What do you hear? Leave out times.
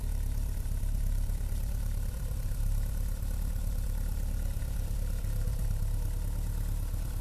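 Caterham Super Seven's engine idling steadily with a low, even rumble.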